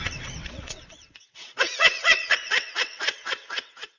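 A burst of laughter made of rapid, evenly repeated 'ha' notes lasting about two seconds. Near the end it is followed by a sharp ding that holds a high ringing tone.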